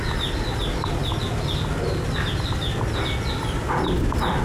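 Birds chirping in the background: short, high, falling chirps repeated a few times a second, with an occasional shorter, lower call.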